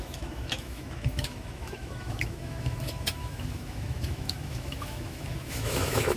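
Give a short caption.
Chopsticks clicking and scraping against small ceramic bowls as people eat.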